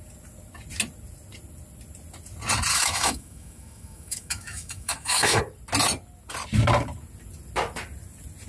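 Kitchenware being handled: a scattering of short knocks and clatters of dishes and a pot, with a rustle about two and a half seconds in and the sharpest knock just before the middle.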